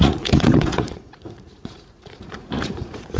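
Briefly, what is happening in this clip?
Pet degus (Octodon degus) scrabbling and moving about right at the microphone: irregular rustling, scratching and knocking thumps.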